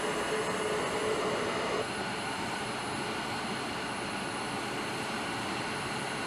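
Steady machine noise on an aircraft flight line: an even hiss carrying faint high, constant whines. A low hum drops out about one and a half seconds in.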